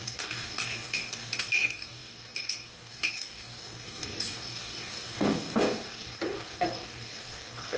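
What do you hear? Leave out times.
Chopped onion sizzling in hot oil in an aluminium pot, with a metal spoon clinking and scraping against the bowl and pot as it is scraped out and stirred.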